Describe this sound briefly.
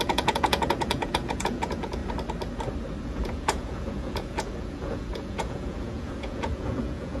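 Clicking from a Sonoff 4CH Rev2 Wi-Fi smart switch as its channel push-buttons are pressed and its relays switch.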